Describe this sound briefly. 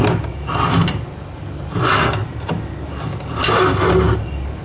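Hard plastic toy race-track pieces being handled: irregular clicks, clacks and short scraping rubs as the parts knock and slide against each other.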